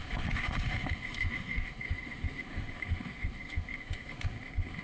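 Mountain bike rolling down a rough dirt trail, heard from a chest-mounted GoPro Hero2: low rumble and irregular thumps as the bike rattles over bumps, with a few sharper knocks about half a second in.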